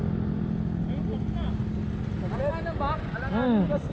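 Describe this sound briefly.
A Yamaha scooter riding along.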